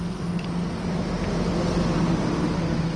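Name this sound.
vehicle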